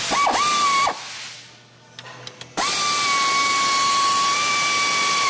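Pneumatic air ratchet on an extension running a bolt. It whines steadily over the hiss of exhaust air in a short burst of about a second, then in a longer run of nearly three seconds that winds down in pitch as it stops.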